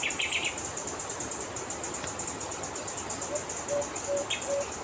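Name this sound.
bird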